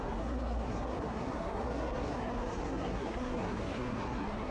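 Steady city street traffic noise, with a low rumble from a passing vehicle early on.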